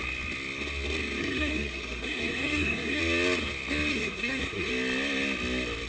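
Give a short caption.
KTM 300 two-stroke enduro dirt bike's engine revving up and down over and over as it is ridden on a trail, pitch sweeping up with each blip of throttle and falling back, recorded on the bike.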